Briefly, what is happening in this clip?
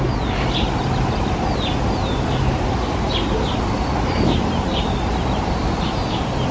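Small birds chirping in short, repeated calls over a low steady rumble.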